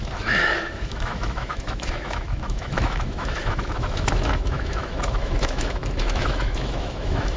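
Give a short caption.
Mountain bike rolling over rough trail: many sharp clicks and rattles from the bike, over a steady low rumble of wind buffeting the camera microphone.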